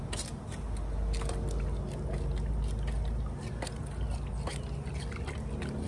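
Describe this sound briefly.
A wooden stick stirring water in a plastic 5-gallon bucket to mix in nematode powder.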